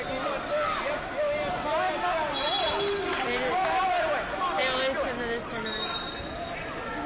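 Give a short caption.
Wrestling-tournament hall sound.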